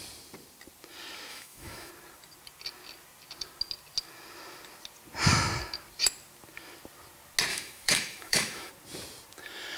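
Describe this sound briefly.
Hammer blows on a punch set in a Dixie Chopper mower spindle housing, knocking out the old oil seal and bearing.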